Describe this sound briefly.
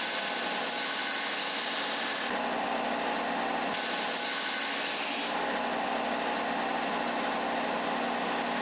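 Porter-Cable belt sander running steadily, with a wooden hand-grip blank pressed against the belt to knock off its square corners.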